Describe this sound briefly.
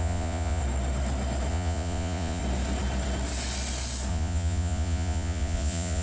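Loaded coal hopper cars rolling slowly past, steel wheels clicking over rail joints under a heavy low rumble.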